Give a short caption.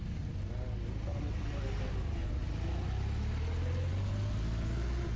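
Passenger jeepney's engine running under way, a heavy low rumble heard from inside the open cabin.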